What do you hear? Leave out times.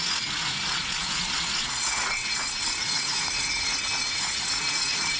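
A rotary grinder cuts the intake port of a Husqvarna 350 chainsaw cylinder, first with a carbide burr, a steady high-pitched grinding broken by a few short dropouts.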